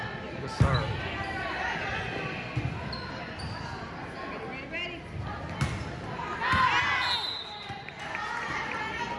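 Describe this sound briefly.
Volleyball thumping as it is struck and bounces on a hardwood gym floor, echoing in the hall.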